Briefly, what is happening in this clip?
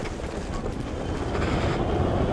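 Super73 R-Series electric bike rolling over bumpy dirt and onto asphalt.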